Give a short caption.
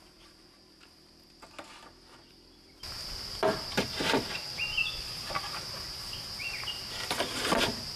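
Steady high-pitched insect drone over irregular knocks, clatters and rustles of objects being handled, with a few louder knocks spread through.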